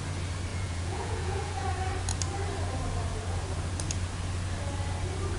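Computer mouse clicking a few times, each click a quick pair of ticks, about two seconds apart, over a steady low electrical hum.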